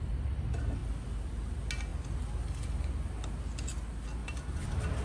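Metal tongs clicking against hot charcoal briquettes and a cast-iron Dutch oven lid as the coals are lifted off and the lid is taken off: a few sharp clinks spread over the second half, over a low steady rumble.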